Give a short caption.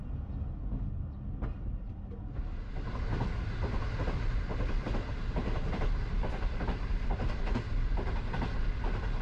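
Passenger train rolling along the track: a steady low rumble with scattered wheel clicks.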